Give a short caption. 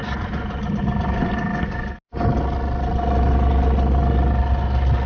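Small boat's engine running steadily.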